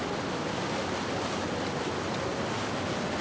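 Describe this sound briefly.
Boat engines running with a steady, wavering hum and a thin high whine.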